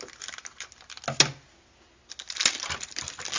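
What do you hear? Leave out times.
Thin clear plastic packaging and small plastic bags crinkling as they are handled and pulled open.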